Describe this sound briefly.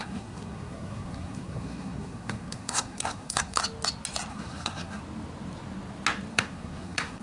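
Scattered light clicks and clatter of a metal spoon and black plastic bento trays being handled on a table, over a steady low hum.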